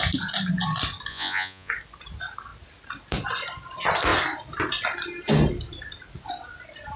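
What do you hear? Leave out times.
A cat crunching dry kibble.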